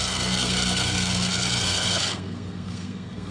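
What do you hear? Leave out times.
RC scale crawler's electric motor and geared drivetrain whirring under load as the truck climbs a steep slope.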